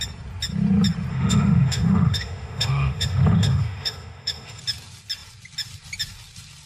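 African buffalo herd grunting: about five low grunts in a row between about a half and three and a half seconds in, over a regular high ticking two or three times a second.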